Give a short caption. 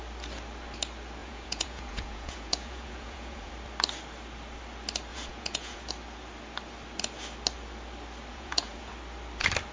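Computer keyboard keys and mouse buttons clicking irregularly, sometimes in quick clusters, over a steady low hum.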